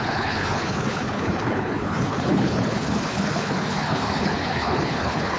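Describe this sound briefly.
Street traffic driving past, with box trucks among the vehicles.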